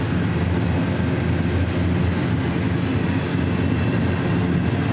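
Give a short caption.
Double-stack intermodal train's well cars rolling past at speed.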